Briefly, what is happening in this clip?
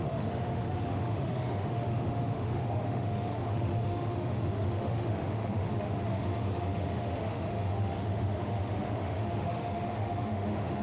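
Cabin noise inside a CSR Puzhen AC18 metro car running steadily: a constant rumble of wheels on rail with a steady tone above it.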